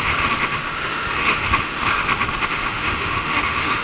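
Spinning reel being cranked to retrieve a lure, its gears making a rapid, uneven chatter over the wash of surf on the rocks.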